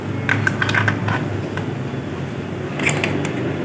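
Light plastic clicks and taps from handling a white plastic IP security camera and its power cable: a quick cluster of clicks about half a second in and a shorter one near the end.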